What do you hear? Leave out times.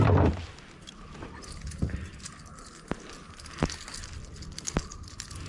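Handling noise.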